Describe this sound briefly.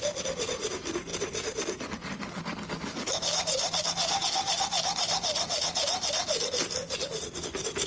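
Toothbrush scrubbing teeth with rapid back-and-forth strokes.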